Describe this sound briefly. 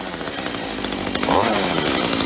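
Makita MEA3201M 32cc two-stroke chainsaw engine running, revved up and let fall back to idle over and over.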